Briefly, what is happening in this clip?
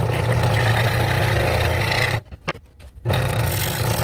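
Scroll saw running and cutting through thin wood: a steady hum and rasp from the reciprocating blade, breaking off briefly a few times.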